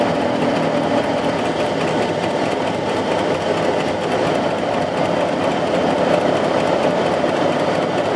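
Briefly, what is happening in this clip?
Air-cooled two-cylinder engine of a 1969 Fiat 500 running on the move, heard from inside the cabin.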